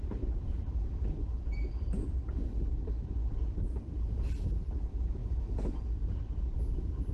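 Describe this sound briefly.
Locomotive rolling along the track with a loud, steady low rumble.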